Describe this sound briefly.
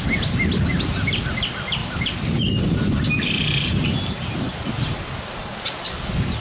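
Songbirds chirping and calling, with many short chirps, quick trills and sweeping notes, over a steady low rumble.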